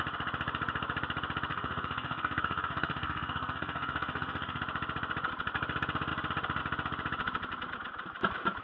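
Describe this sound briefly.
Bolens lawn tractor engine running steadily.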